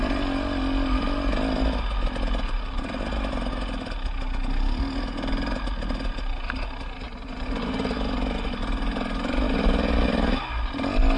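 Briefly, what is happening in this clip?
Enduro motorcycle engine running mostly at low revs, its pitch rising and falling as the bike picks its way over rough ground.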